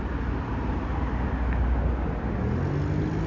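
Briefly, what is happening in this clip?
City street traffic: vehicles passing through an intersection, with engines running and tyre noise on the road.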